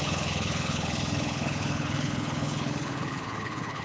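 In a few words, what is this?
small engine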